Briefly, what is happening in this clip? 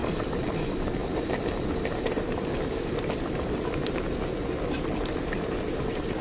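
Pot of mushroom curry boiling hard: a steady bubbling hiss, with a couple of light clicks along the way.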